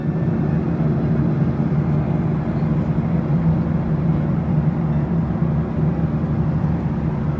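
Airliner cabin noise: a steady low drone of engines and rushing air heard from inside the passenger cabin.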